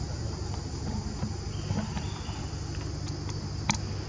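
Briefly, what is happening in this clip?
Steady forest insect chorus, a constant high buzz at two pitches.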